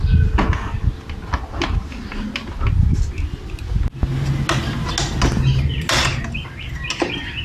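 Irregular sharp clicks and light taps of plastic panels, clips and small parts being handled on a motorcycle, with one louder click about six seconds in.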